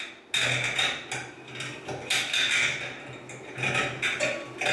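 Light metal clinks and scrapes, coming in uneven bursts, as a chrome shower-valve trim plate and its long mounting screws are worked against the valve to find the screw holes.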